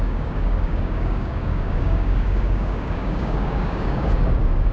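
Outdoor ambience dominated by a low, wavering rumble of wind buffeting the microphone during a walk.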